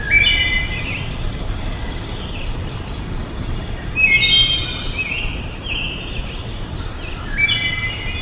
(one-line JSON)
{"title": "Frances Slocum Cemetery, County Rd 900 S, Wabash, IN, USA - Frances Slocum Cemetery, late afternoon", "date": "2020-07-23 18:15:00", "description": "Sounds heard in the woods behind Francis Slocum Cemetery. Recorded using a Zoom H1n recorder. Part of an Indiana Arts in the Parks Soundscape workshop sponsored by the Indiana Arts Commission and the Indiana Department of Natural Resources.", "latitude": "40.70", "longitude": "-85.91", "altitude": "252", "timezone": "America/Indiana/Indianapolis"}